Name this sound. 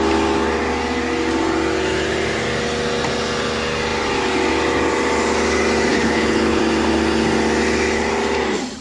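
electric motor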